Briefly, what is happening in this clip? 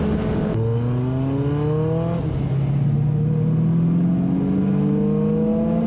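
Big-turbo Mitsubishi Lancer Evolution IX engine under hard acceleration through the gears. After some low, steady running.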